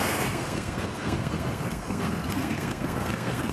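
Plastic ball-pit balls clattering and rustling in a dense, continuous rattle as two people jump into the pit; it starts suddenly and stops abruptly near the end.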